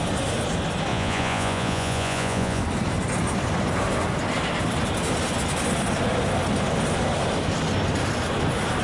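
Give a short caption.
Freight train cars, double-stack intermodal container cars, rolling past with a steady rumble and rattle of wheels on rail.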